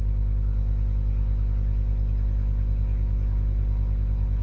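A steady low electrical hum, a buzz at mains frequency with its overtones, running unchanged on the microphone recording.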